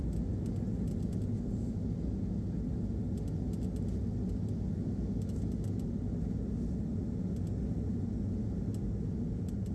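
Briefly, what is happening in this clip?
Boeing 737-800's CFM56-7B engines in reverse thrust during the landing rollout, heard inside the cabin.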